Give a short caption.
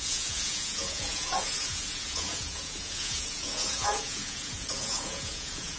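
Chopped ash gourd greens sizzling in oil in a metal karahi while a metal spatula scrapes and knocks against the pan as they are stirred.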